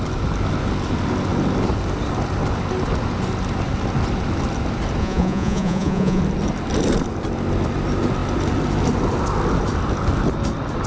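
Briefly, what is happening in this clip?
Motor scooter engine running at cruising speed, with a steady rush of wind on the microphone and road noise from passing traffic.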